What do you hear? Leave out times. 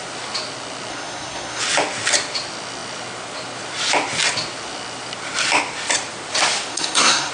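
Utility knife cutting through a zucchini and knocking on a wooden cutting board.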